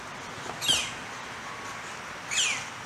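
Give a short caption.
Northern flicker nestlings calling.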